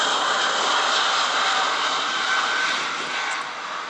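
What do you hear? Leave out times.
Airbus A380's four turbofan jet engines at climb power as it climbs out after takeoff.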